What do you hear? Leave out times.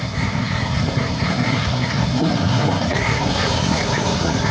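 Nissan Patrol SUV's engine running at low revs as it crawls down a rocky dirt track, slowly getting louder as it approaches, with faint scattered crackles over the steady hum.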